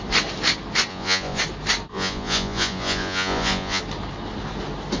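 Hand-twisted seasoning mill grinding, a regular run of short rasping strokes about three a second that stops about four seconds in.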